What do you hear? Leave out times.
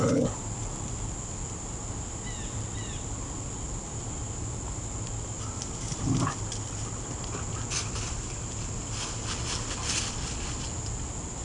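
Dogs play-growling.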